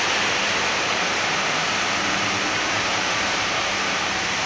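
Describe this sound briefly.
The H.C. Ørsted engine, a giant Burmeister & Wain two-stroke marine-type diesel, running with a loud, steady noise.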